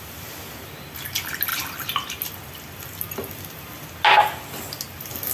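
A wooden spoon stirring milk into mashed potatoes in a glass bowl: soft, wet squelching and dripping sounds, with one sharp, loud knock about three and a half seconds in.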